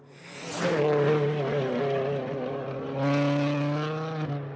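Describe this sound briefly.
2017 Ford Fiesta WRC rally cars' 1.6-litre turbocharged four-cylinder engines driven hard past the microphone over several passes, the engine note rising and falling again and again.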